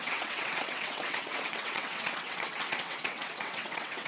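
A large indoor audience applauding: many people clapping together in a dense, steady patter.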